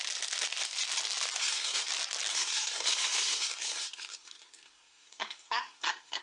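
Clear plastic bag crinkling as a small plush toy is worked out of it; the crinkling stops a little past three and a half seconds in. Near the end a woman laughs in a quick run of short giggles.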